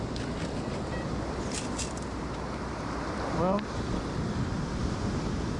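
Steady roar of surf washing up over wet sand, with a few brief high rattles about two seconds in.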